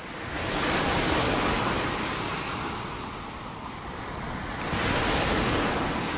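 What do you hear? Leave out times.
Ocean waves breaking on the shore.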